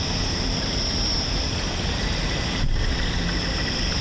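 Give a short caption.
Dusk insect chorus.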